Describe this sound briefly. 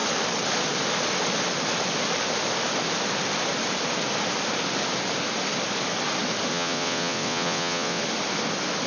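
Flash-flood rapids of churning brown water rushing past close to the microphone, a steady, unbroken rushing noise.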